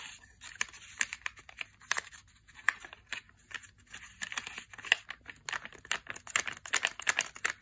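Origami paper being folded and creased by hand: a long run of irregular, sharp crinkles and crackles.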